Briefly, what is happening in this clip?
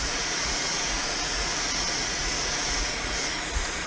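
Hot air rework gun blowing a steady hiss at a phone's back glass to soften its adhesive.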